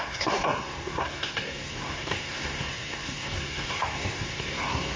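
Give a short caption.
Steel spoon scraping and clinking against a stainless-steel idli plate as soft idlis are prised out of the moulds.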